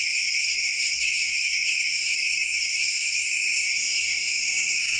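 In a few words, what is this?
insects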